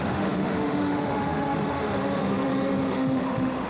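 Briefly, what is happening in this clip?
Melbourne electric suburban trains running along the line, over a steady rushing noise.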